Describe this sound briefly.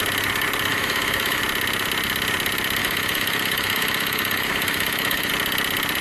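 Wilesco D-18 tabletop steam engine running steadily under steam, a continuous mechanical chuffing and clatter.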